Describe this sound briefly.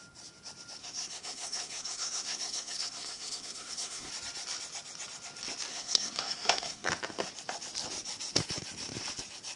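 Colored pencil scratching rapidly back and forth on paper while shading in a coloured area.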